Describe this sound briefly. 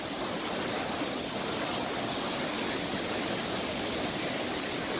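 Steady rush of high-volume water released from the dam at Benbrook Lake, churning as whitewater in the concrete outlet channel. The lake is 15 ft above normal, so this is a flood release.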